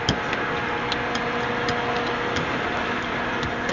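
Rubber brayer rolling tacky acrylic paint across a gel plate and paper, making a run of light ticking clicks about three to four a second.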